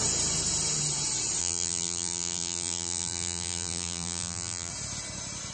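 Wood-Mizer LT35 bandsaw mill's band blade cutting through a cedar cant, a steady high hiss that gradually fades, with the mill's motor running underneath.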